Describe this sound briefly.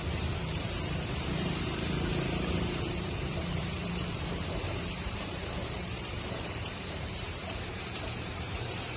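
Heavy monsoon rain pouring steadily onto a road and the surfaces around it, a dense even hiss.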